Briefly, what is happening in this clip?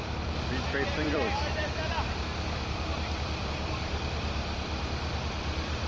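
A steady low rumble of background noise.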